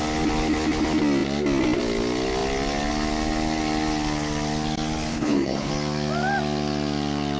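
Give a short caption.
Small motorcycle engine revved hard in first gear with its rear wheel spinning in creek water, throwing up a tall jet of spray.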